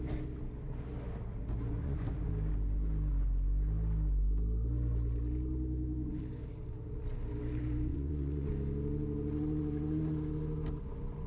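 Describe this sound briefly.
Jeep Wrangler engine running while it drives slowly over a muddy, rutted trail, its pitch rising and falling with the throttle, with scattered sharp clicks and knocks throughout.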